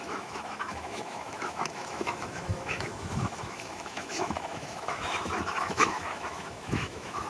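Dogs panting as they play-wrestle, with a few soft scuffles and knocks.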